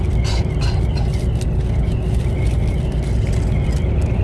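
Steady low rumble of a truck's engine and road noise heard from inside the cab while driving, with a couple of brief clicks about half a second and one and a half seconds in.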